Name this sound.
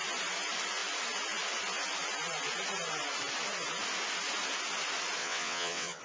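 water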